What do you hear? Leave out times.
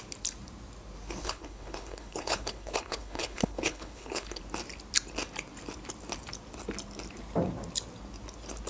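Close-miked chewing of stuffed peppers: many sharp, irregular wet mouth clicks and smacks as the food is bitten and chewed.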